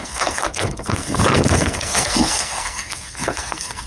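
A paper exam page being turned by hand: a rustle with small crackles, loudest about one and a half seconds in.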